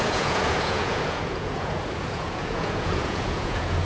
大仁街, Tamsui District - Before and after the power is restored
Before and after the power is restored, Traffic Sound, Cheers sound
Zoom H2n MS+XY +Spatial audio
New Taipei City, Taiwan, 10 August 2016, ~21:00